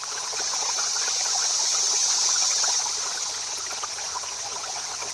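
Steady hissing rush like running water, with fine crackling in it, swelling in over the first half second and then holding level.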